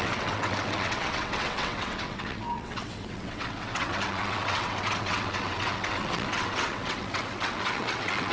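Rolling rattle of a wheeled plastic shopping basket pulled across a tiled floor, a dense run of small clicks over a steady low hum. The sound drops out briefly near the end.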